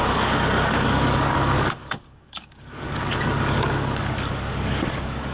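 Steady low rumble with wind-like noise on the microphone, broken a little after one and a half seconds in by a sharp click and a short quiet gap before it resumes. A few lighter clicks come from the motorhome's entry door and steps as someone climbs inside.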